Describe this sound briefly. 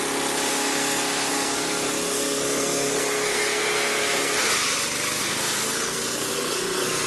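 Small gas engine of a chipper-shredder running steadily while cod racks are fed through and ground into chum.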